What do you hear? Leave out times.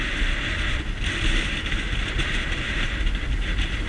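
Skiing downhill: wind buffeting a head-mounted microphone.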